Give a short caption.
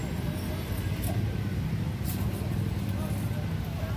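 Busy street ambience: a steady low traffic rumble under the indistinct chatter of a crowd, with a few light clicks or knocks.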